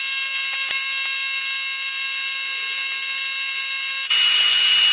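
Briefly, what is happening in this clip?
AC TIG welding arc on aluminium plate, with the AC frequency turned down to 60 Hz and a balled tungsten, giving a steady high-pitched buzz. The buzz runs in long stretches, broken by a few short pauses as the weld is laid.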